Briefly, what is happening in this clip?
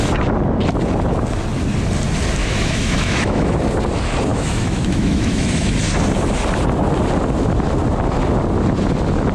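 Wind rushing over an action camera's microphone on a moving snowboarder, a loud steady rumble, with the snowboard's edge scraping across packed snow in swells of hiss as it carves from turn to turn.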